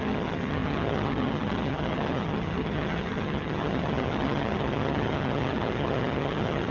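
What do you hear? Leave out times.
Loncin motorcycle engine accelerating hard.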